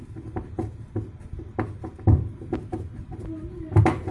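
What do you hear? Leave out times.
Metal screwdriver and bolt knocking and clicking against the plastic drive pulley as it is bolted onto the new washer shaft of a twin-tub washing machine. About six sharp knocks at irregular intervals, with smaller clicks between.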